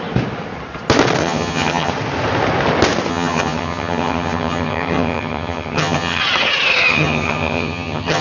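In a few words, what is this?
fireworks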